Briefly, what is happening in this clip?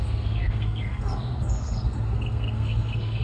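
Outdoor ambience of small birds chirping and trilling again and again, over a steady low hum.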